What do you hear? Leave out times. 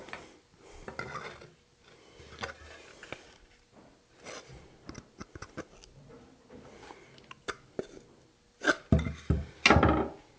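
Knife shaving a small wooden wedge and the wedge and pulaski being handled on a wooden workbench: scattered scrapes, clicks and light knocks.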